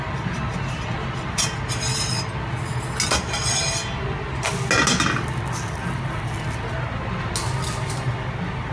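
Metal turner scraping and clinking against an iron frying pan as a pancake is flipped, with the loudest metal clank about four and a half seconds in. A steady low hum runs underneath.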